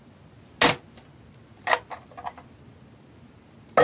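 A few short clicks and clacks of kitchen tongs picking par-cooked chicken pieces out of an aluminum foil pie plate and moving them to another foil pie plate. The loudest comes about a second in, two softer ones near the middle, and another strong click near the end.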